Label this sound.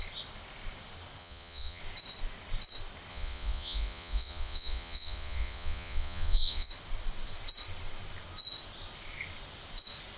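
bird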